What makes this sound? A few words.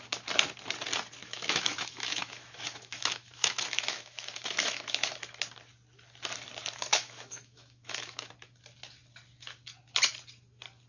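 wrapping paper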